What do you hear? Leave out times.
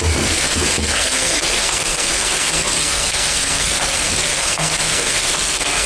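Small whole fish deep-frying in hot oil in a wok: a steady sizzle with constant crackling and a few louder pops.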